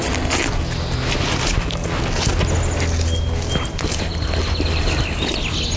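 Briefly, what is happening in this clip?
Feathers being pulled by hand from a scalded chicken: irregular small snaps, rips and rustles as handfuls of wet feathers come away from the skin.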